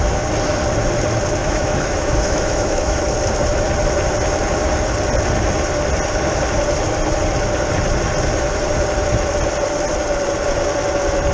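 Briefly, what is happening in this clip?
Brushless outrunner motor of a modified Razor E300 electric scooter whining at a steady pitch that drifts slightly lower, over a continuous low rumble from the ride.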